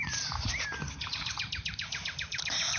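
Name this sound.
animal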